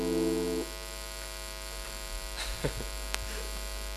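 The held last note of a chanted refrain stops short just under a second in. After it comes a quiet pause with a low electrical hum, a few faint stirrings and a single sharp click.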